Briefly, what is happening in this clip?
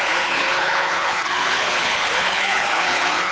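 Several 50 cc two-stroke racing scooters racing past at full throttle. Their high engine notes rise and fall and overlap as riders brake and accelerate through the turns.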